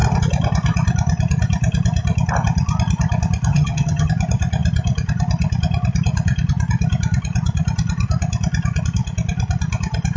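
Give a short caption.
A steady low drone with a fine, even pulsing, like a small engine running, unchanging throughout.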